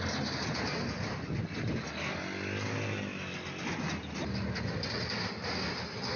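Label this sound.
vehicle engine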